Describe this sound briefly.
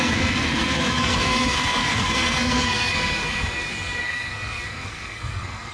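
Container freight train wagons rolling past at speed.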